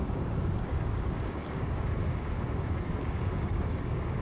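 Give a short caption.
Steady road noise of a moving vehicle, heaviest in the low end and unbroken throughout.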